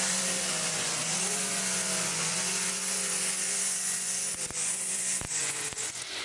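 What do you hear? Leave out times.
Two-stroke gas string trimmer running at high revs.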